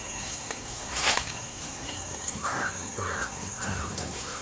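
A crow caws four times in quick succession, starting just under two and a half seconds in, over a steady high insect buzz. A single sharp click comes about a second in and is the loudest sound.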